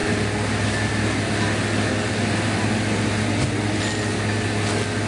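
A steady low motor-like hum, with light rustling and a couple of soft clicks as a product box and its packaging are searched by hand.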